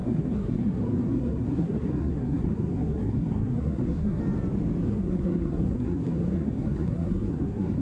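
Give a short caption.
Steady low rumble of an Airbus A319's jet engines and airflow heard from inside the cabin as the airliner rolls along the runway at low power.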